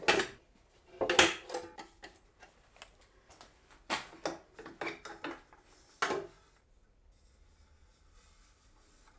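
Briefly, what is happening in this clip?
Handling of a small bandsaw's metal fence and fittings: scattered clicks, knocks and short scrapes of metal sliding and rubbing.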